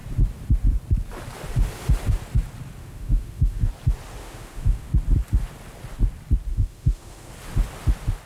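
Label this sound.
heartbeat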